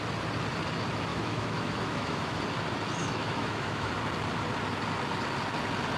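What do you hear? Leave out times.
Tractors and cars driving past in a steady stream on a wet road: continuous engine and tyre noise.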